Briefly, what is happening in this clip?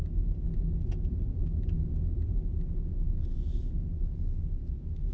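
Steady low tyre and road rumble inside the cabin of a moving Nissan Leaf electric car, with no engine note.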